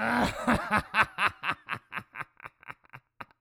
Sound effects > Human sounds and actions
evil laugh 2
man, male, sound, laugh, evil, human